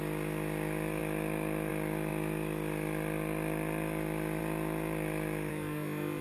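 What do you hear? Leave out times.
Tracked ATV's engine running steadily under load as it ploughs through fresh snow.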